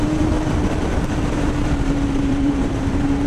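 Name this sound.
motorcycle engine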